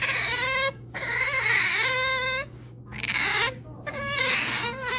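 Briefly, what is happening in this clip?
Asian small-clawed otter giving four long, high-pitched, wavering calls in quick succession: the excited begging noise it makes when it is about to be fed.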